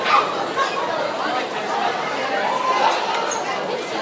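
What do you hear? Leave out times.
Classroom ambience: many overlapping voices chattering at once, with no single conversation standing out.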